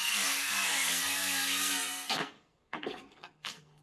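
Power drill spinning for a little over two seconds, its motor pitch wavering under load as it backs a screw out of the refrigerator's top, then stopping abruptly, followed by a few short clicks and knocks.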